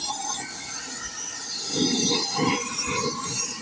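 Cutting-torch flame hissing steadily as it heats the water jacket of a seized Farmall H cast-iron engine block, with a few soft handling sounds about two seconds in.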